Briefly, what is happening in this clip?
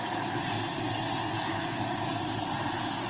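Sheriff's light turbine helicopter on the ground.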